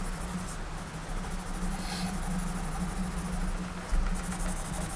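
Pencil scratching on drawing paper in shading and cross-hatching strokes, over a steady low hum.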